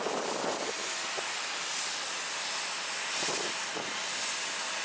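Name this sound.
jet engine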